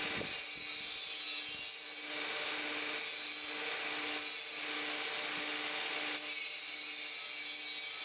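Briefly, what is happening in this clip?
Machinery running steadily while driving a 24-inch line-stop stopping head into a steel pipe.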